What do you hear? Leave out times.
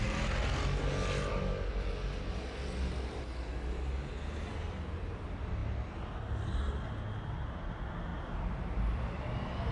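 Road traffic.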